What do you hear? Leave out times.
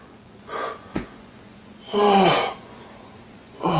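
A man breathing hard in several short, separate breaths and gasps.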